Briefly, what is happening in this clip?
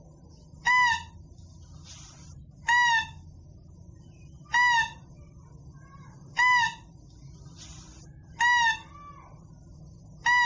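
Mouse-deer hunting lure call.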